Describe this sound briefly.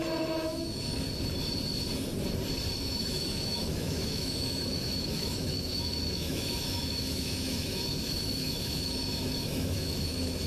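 Pakistan Railways diesel locomotive running along the line, heard from its front hood: a steady engine and rolling-wheel rumble with a high, steady squeal of the wheels.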